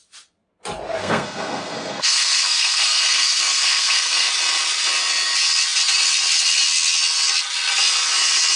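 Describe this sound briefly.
Metal lathe cutting a wooden block, the tool shaving the spinning wood down to a round tenon.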